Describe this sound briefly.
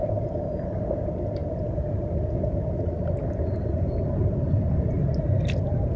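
Steady low rumble of outdoor background noise.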